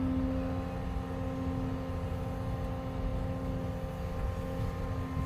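Caterpillar 335 excavator's diesel engine running steadily, heard from inside the cab: a low rumble with a steady whine over it, which fades a little before the end.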